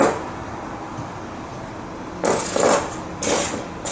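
A metal painting knife working acrylic paint on a palette plate: one short sharp knock right at the start, then two brief scrapes in the second half.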